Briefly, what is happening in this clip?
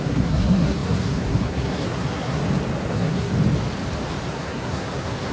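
Thunder rumbling in repeated swells over steady rain.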